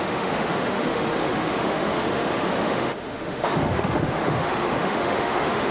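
River water rushing over rapids, a steady noise that drops briefly about two and a half seconds in, then comes back.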